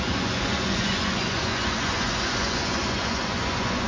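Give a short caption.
Diesel buses and a van driving past on a wet road: steady engine hum with continuous tyre hiss from the wet tarmac.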